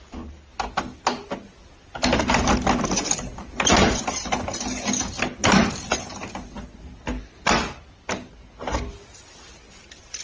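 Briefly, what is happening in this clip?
Large old key turning in the lock of a 250-year-old vault door: metal scraping and rattling as the bolt mechanism works, broken by sharp metallic clicks and clinks, the loudest a few single knocks.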